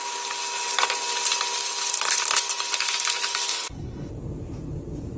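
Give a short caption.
Ground beef sizzling and crackling in a saucepan.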